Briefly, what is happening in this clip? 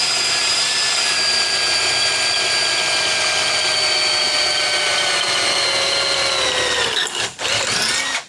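Handheld power drill with a twist bit drilling through a steel bracket held in a bench vise.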